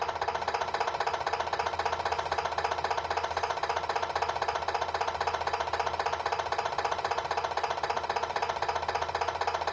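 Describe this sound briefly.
Alan Bond's diesel engine sound module in a Tamiya 1/14 Scania R620 RC truck, playing a simulated diesel idle through the truck's small speaker: a steady, fast, even pulse, thin with little bass.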